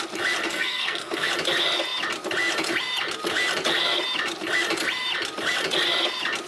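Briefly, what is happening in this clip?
Alps MD-5000 thermal-transfer printer printing a test page.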